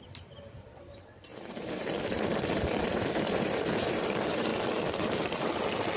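Curry simmering in a wide metal pan: a steady bubbling that starts about a second in, after near silence.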